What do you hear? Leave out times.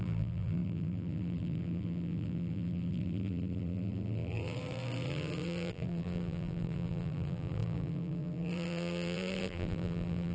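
Mazda RX-7's turbocharged 13B two-rotor rotary engine driven hard on track: its pitch climbs in several long pulls, each cut off suddenly by a gear change or lift, and falls away between them as the car slows for corners.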